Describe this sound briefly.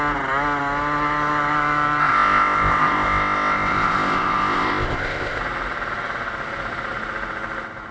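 Two-stroke 50cc scooter engine of a Sachs Speedjet RS, tuned with a Stage 6 MK2 kit, Yasuni R exhaust and 19 mm Motoforce carburettor, pulling away under throttle.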